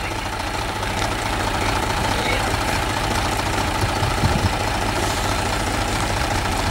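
Farm tractor engine idling steadily with an even, rapid low throb.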